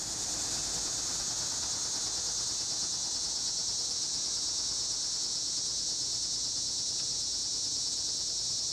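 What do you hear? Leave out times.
Loud, steady chorus of late-summer evening insects.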